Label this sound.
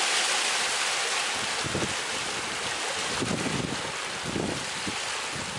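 surf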